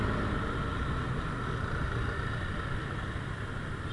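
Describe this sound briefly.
Motorcycle engine running while riding in slow traffic.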